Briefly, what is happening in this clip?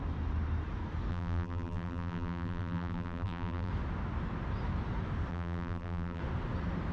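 Steady low rumble of distant road traffic, with a few faint, scattered ticks.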